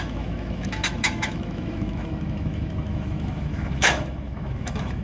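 Antique Avery tractor's engine being turned over by hand on its flywheel to start it: a steady low rumble underneath, a few sharp clicks about half a second in, and one loud clack about three and a half seconds in as the flywheel is pulled down.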